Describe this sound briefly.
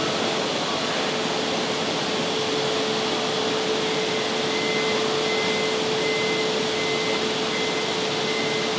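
JR 185 series resistance-controlled electric train pulling out and rolling past along the platform: a steady rumble of wheels on rail.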